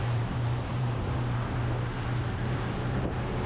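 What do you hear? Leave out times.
A boat's engine running steadily, a low drone under way, with a hiss of wind and water over it.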